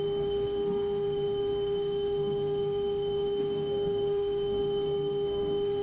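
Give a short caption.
Steady electrical whine on a light aircraft's intercom audio: one unchanging tone with fainter overtones above it, over a faint hiss.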